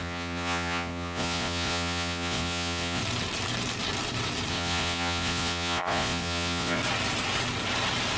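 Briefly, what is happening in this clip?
Spaghetti in sauce sizzling in a nonstick frying pan as it is stirred and tossed with a wooden spatula: a steady frying hiss with about seven sharp knocks of spatula and pan.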